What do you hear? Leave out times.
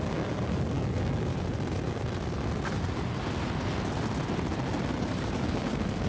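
Space Shuttle Atlantis at launch: the combined noise of its two solid rocket boosters and three main engines in a steady, deep rumble as it climbs away just after liftoff.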